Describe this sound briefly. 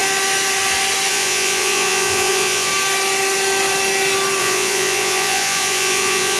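Vacuum cleaner switched on.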